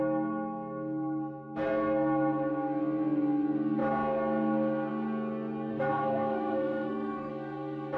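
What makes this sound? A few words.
church bell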